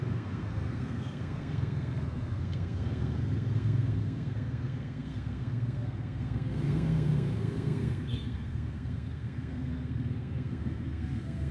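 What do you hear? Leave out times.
A steady low rumble that swells and eases a little, with a few faint small clicks over it.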